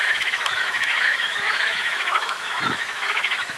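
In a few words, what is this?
frogs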